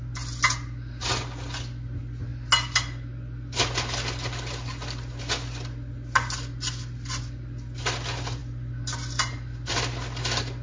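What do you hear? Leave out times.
Wafer cookies being dropped one by one into paper cupcake liners in a metal muffin pan: a run of light, irregular taps and clicks.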